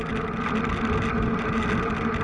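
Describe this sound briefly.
A vehicle engine running at a steady speed, a constant unchanging drone.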